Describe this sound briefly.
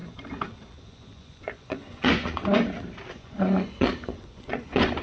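Steel-on-steel knocks and clanks as a long bar levers the seized rear brake drum and hub off a 1984 John Deere 318's axle.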